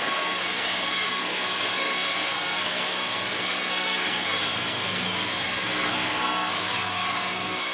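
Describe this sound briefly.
Maschinenbau DNS-200 twin-arbor multi-blade rip saw running and sawing a log cant into boards: a steady, loud, even noise of blades cutting wood.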